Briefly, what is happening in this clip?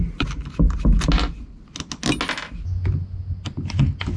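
Metal tools knocking, clinking and scraping on a locked-up boat starter motor as it is taken apart: a string of separate sharp knocks.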